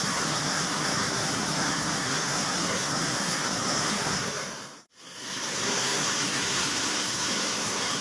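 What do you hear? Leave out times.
Fast river water rushing and churning white over rocks by a waterfall.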